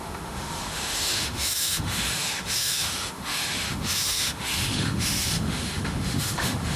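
A carbon match-fishing pole being shipped back hand over hand: four scraping, rubbing strokes about a second apart as the sections slide back, then fainter scrapes and a couple of light ticks near the end.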